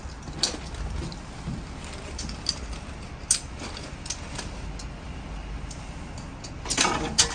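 A few scattered light clicks and small rattles over a low steady rumble, with a short cluster of them near the end.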